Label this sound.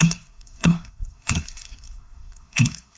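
hatchet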